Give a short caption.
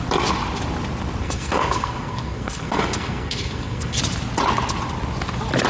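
A tennis serve and the baseline rally that follows.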